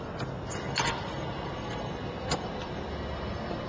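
A few light, sharp clicks, the loudest about a second in and another about two and a half seconds in, over faint steady room tone.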